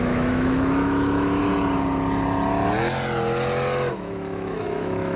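Pulling tractor's engine running hard as the tractor is driven fast down a road and comes up close. Its pitch holds and rises a little, wavers and drops about four seconds in, then climbs again near the end.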